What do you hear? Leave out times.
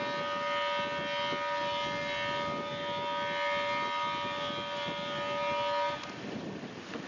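Vessels' horns in the harbour sounding three long blasts, several pitches together like a chord, with short gaps between, blown as a salute for a funeral.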